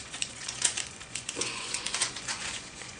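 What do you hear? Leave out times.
A sheet of origami paper being folded and creased by hand: irregular crisp crinkles and small sharp ticks.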